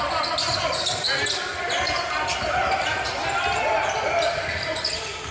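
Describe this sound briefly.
Basketball dribbled on a hardwood gym floor, with indistinct shouting and talk from players, coaches and spectators echoing around a large hall.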